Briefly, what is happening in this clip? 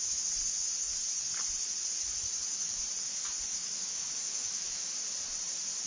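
A steady, high-pitched chorus of insects buzzing without a break in summer woodland.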